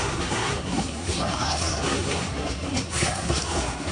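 Freight train of tank cars rolling past at close range: a steady rumble of steel wheels on the rails, with a few sharp clacks as the trucks pass.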